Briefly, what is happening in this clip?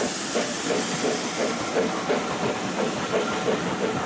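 BR Standard 4 4-6-0 steam locomotive 75078 pulling away with its train, its exhaust beats coming in a steady rhythm throughout.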